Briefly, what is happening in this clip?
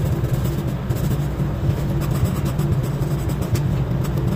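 Graphite pencil scratching on sketchbook paper in quick, repeated hatching strokes, over a low steady hum.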